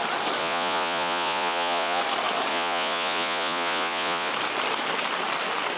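Large theatre audience applauding, dense clapping at a steady level.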